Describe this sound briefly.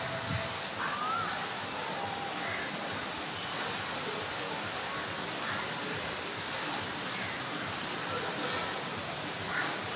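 Steady hiss of rain falling outdoors, with a few short bird calls scattered through it.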